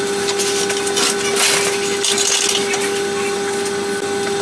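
Hand-turned die stock cutting thread on a 24 mm steel shaft held in a bench vise: a few metal clicks and scraping rubs in the first three seconds, over a steady hum.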